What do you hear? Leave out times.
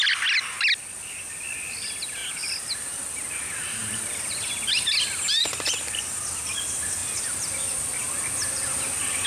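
Golden-shouldered parrots giving short chirping calls in scattered bursts, one or two notes at a time, over a steady faint high hiss.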